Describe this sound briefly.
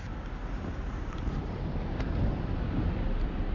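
Street traffic: a vehicle passing by.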